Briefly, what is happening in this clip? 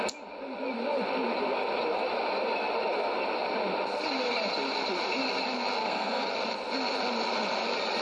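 Shortwave AM broadcast on 6160 kHz played through a Sony ICF-2001D receiver's speaker: a voice buried in steady static and noise.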